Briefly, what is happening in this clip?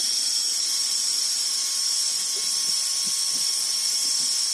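Electric angle grinder running at full speed with a steady high-pitched whine.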